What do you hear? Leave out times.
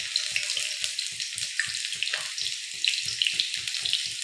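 Chopped red onions sizzling in hot oil in a kadai, a steady frying hiss. In the later part a spatula stirs them through the pan, adding clatter.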